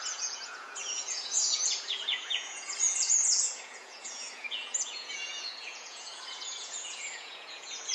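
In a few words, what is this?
bird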